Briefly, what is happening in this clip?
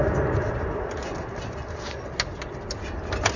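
Scattered clicks and rustling of wires being worked through the access hole in the condenser unit's sheet-metal cabinet.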